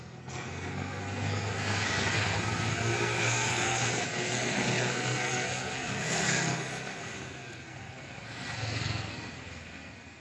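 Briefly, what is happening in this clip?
Road traffic passing close by, swelling and fading as vehicles go past, with scattered sharp clicks and knocks from handling wires and tools.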